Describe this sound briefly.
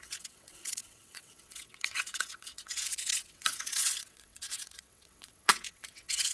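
Hands working glossy white slime in a glass dish, giving a series of crackling, crinkling squishes and sharp clicks, with small plastic containers being opened.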